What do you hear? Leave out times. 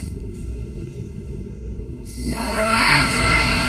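A man snoring.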